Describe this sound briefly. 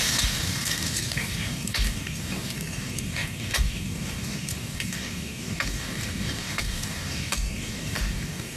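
Scattered sharp knocks and low thumps at irregular intervals over a steady low rumble.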